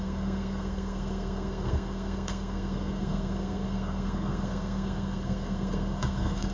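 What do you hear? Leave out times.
Crane's engine running steadily, a low even hum with a steady drone.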